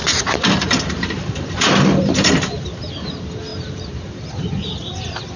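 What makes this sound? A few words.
rustling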